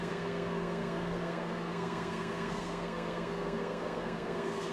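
Steady hum of a ventilation fan running, with a constant low tone.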